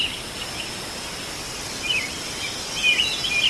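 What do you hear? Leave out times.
Outdoor nature ambience.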